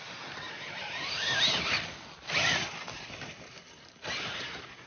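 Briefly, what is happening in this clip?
Electric Losi LMT RC monster truck's motor and drivetrain whining in repeated throttle bursts as it drives through dirt and brush, cutting out briefly a few times.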